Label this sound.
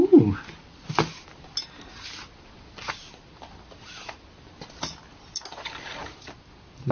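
brass pipes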